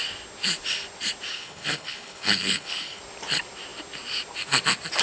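Young baby's short, breathy, wheezy huffs of excited breathing, one every half second to second, coming faster and running together near the end, just before he breaks into cooing.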